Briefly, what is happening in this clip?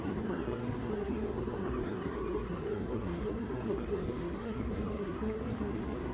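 Airliner jet engines running, heard as a steady drone with a constant hum under an even rush of noise.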